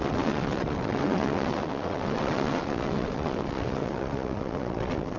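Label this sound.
wind noise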